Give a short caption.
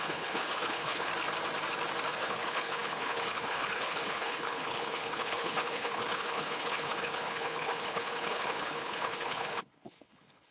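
Tractor engine running steadily with a Kobashi GAIA XRS751 levee coater working the paddy levee, its rotor churning soil.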